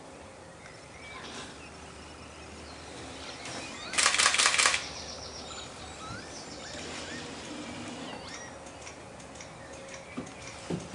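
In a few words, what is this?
camera shutter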